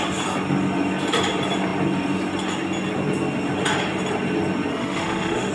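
Tinytech screw oil expeller running steadily with a hum as it presses mustard seed. A few sharp clicks come about half a second, a second and a half, and three and a half seconds in.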